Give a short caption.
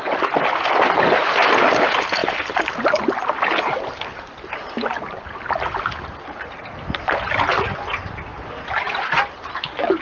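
Kayak paddle strokes in calm creek water.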